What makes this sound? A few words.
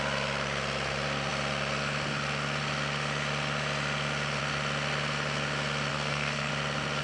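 bulldozer engine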